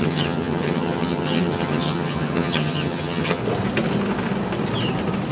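OO gauge model tank locomotive and goods wagons running on the track: a steady motor hum with a few sharp clicks as the wheels cross rail joints and points. Short high chirps come and go throughout.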